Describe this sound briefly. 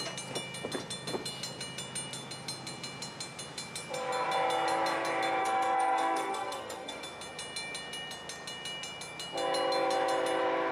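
Air horn of an approaching CN freight's lead GE ES44DC locomotive blowing the grade-crossing signal.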